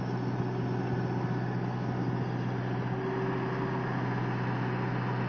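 27 hp engine of a tracked mini skid steer loader running steadily with a constant low hum while the machine works its backhoe attachment.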